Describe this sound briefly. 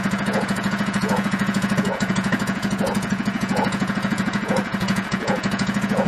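Small single-cylinder go-kart engine running steadily with a new exhaust pipe and air filter on the stock carburettor jet; the owner felt a slight hesitation in it.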